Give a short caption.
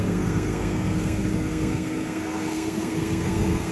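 Outboard motor running steadily under way, driving a small boat, with the wash of water along the hull.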